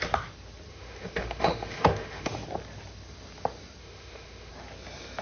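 Wet sucking and slurping at the open end of a cooked lobster tail shell as the meat is drawn out by mouth, with scattered short smacks and clicks. The loudest comes about one and a half seconds in; the second half is quieter.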